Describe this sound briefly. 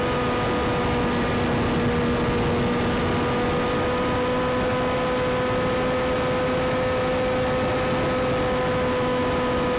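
Loud, steady drone of a small aircraft's motor and propeller, heard from a camera mounted on the airframe.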